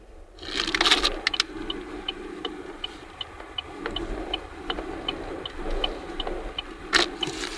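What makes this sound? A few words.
turn signal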